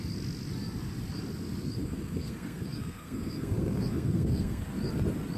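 An insect chirping at an even pace, a short high chirp about twice a second, over a low steady rumble.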